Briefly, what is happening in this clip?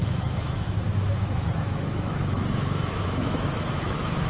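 Steady road traffic noise with a low engine hum.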